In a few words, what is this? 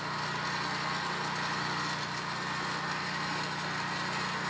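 machine hum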